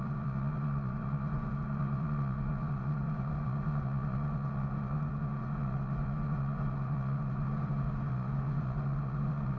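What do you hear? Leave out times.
A steady, unbroken engine drone, as of a vehicle running, with a few higher tones that drift slowly in pitch.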